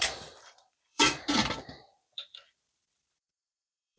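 Short snatches of speech, with a sharp click just after the start and a couple of faint ticks about halfway through.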